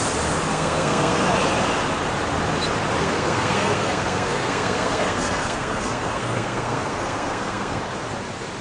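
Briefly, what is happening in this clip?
Street traffic and a bus engine running, heard from a moving city tour bus.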